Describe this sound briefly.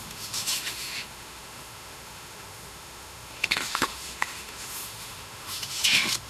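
Thick pages of a photobook being turned by hand.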